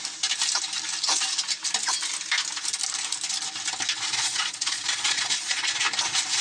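Adhesive aluminium foil tape and the flexible aluminium dryer duct crinkling and crackling as the tape is wrapped and pressed around the duct joint by hand. The sound is a dense run of small, irregular, sharp crinkles.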